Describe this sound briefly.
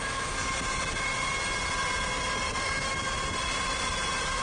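Locomotive horn sounding one long multi-note chord over the rumble of a passing train.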